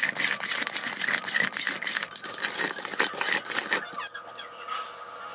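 Metal tongs clattering and scraping against a stainless steel bowl as chicken wings are tossed in barbecue sauce: a dense run of clicks and scrapes that stops about three and a half seconds in, leaving a faint steady hum.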